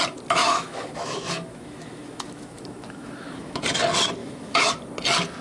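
Metal serving spoon scraping and scooping thick chicken pot pie filling out of a cast iron Dutch oven. A few short scrapes, a pause of about two seconds, then several more scrapes.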